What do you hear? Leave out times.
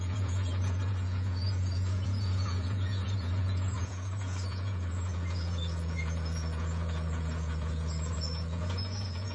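Heavy diesel earthmoving machinery running with a steady low drone.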